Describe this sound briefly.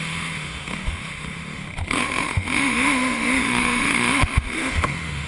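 Kawasaki KX450F dirt bike's single-cylinder four-stroke engine revving hard and easing off again and again as it is ridden at speed, the pitch climbing through each gear and dropping back when the throttle closes.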